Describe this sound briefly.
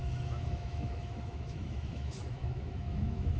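Passenger train running, heard from inside the carriage: a steady low rumble with a constant hum.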